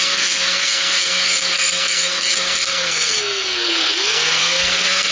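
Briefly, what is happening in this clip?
A 4-inch angle grinder is switched on and grinds the cast-iron base of a mill column.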